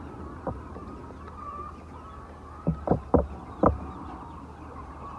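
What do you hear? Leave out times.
A large flock of white laying hens clucking and murmuring steadily.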